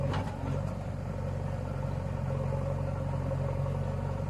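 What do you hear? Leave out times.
Heavy diesel engine running steadily.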